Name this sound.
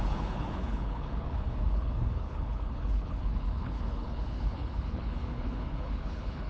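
vehicle engine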